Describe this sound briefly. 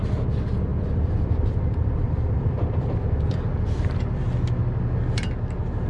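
Heavy wrecker's diesel engine idling steadily.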